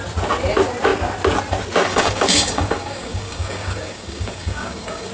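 Long screwdriver clicking and tapping against the metal parts of a seized electric fan motor as it is worked inside the housing, with one sharp metallic click about two and a half seconds in.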